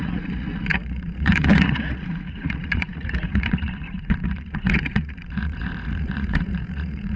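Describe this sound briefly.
Mountain bike descending a dirt trail: steady rumble of the tyres on dirt and rattling of the bike, with frequent sharp knocks over bumps.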